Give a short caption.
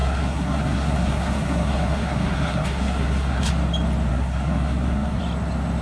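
Tamco All New Pro Z3000 combine harvester running steadily while harvesting rice, its Isuzu 6BG1 six-cylinder diesel and threshing machinery giving a continuous drone that grows a little louder as it comes closer.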